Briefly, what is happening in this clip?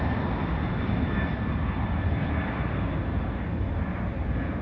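A 1984 Boeing 767-200 freighter's twin jet engines at takeoff power as it climbs out past overhead.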